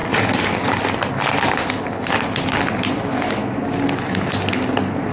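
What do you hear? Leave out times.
Irregular crinkling and rustling of handling noise.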